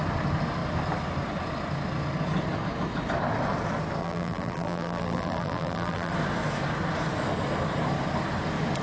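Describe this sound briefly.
Tractor diesel engine pulling a loaded dump trailer.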